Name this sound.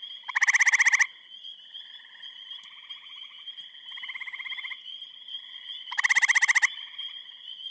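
treefrog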